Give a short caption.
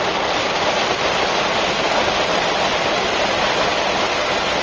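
Heavy rain pouring steadily onto spruce branches: a dense, even rushing hiss that does not let up.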